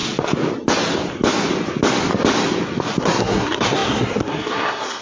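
Small-arms gunfire in a firefight: a dozen or more sharp shots at an irregular pace, roughly half a second apart, each followed by an echoing tail.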